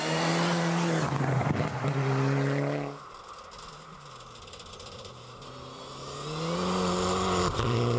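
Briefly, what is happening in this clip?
Mitsubishi Lancer Evolution rally car's turbocharged four-cylinder engine revving hard and climbing through the gears on several passes, each pass swelling and fading, with a sudden drop in pitch at each gear change. A rush of tyre and snow noise comes with each pass.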